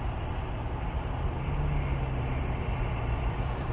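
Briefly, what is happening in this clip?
Motor vehicle driving at a steady pace: continuous engine and road noise with a low hum.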